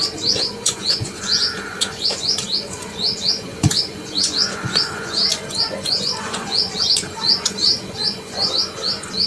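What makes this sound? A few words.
chirping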